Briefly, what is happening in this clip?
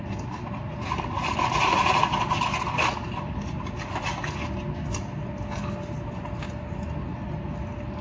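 Eating and handling of paper fast-food packaging over a steady low hum.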